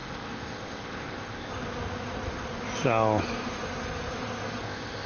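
Steady, dense hum of a large honeybee colony flying around and clustered on a five-box Langstroth hive. The colony is stirred up after its honey boxes were opened for frames.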